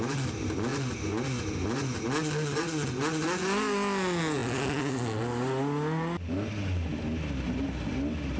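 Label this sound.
car engine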